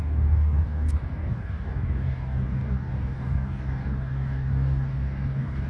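Low, steady rumble of a motor vehicle engine running, its low hum stepping up in pitch about two seconds in, with one brief sharp click about a second in.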